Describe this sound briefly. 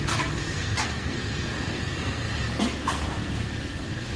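Steady low rumble with three short, sharp metal clinks or knocks.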